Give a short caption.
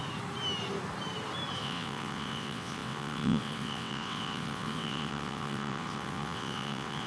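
A bird calling: a string of short falling chirps, often two or three close together, over a steady outdoor hush.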